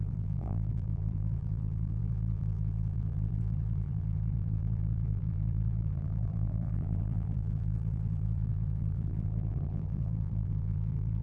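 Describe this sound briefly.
A motorboat's engine running steadily, a low, even drone.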